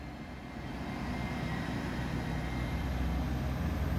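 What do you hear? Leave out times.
Diesel trains running at a station platform, with a steady low engine rumble.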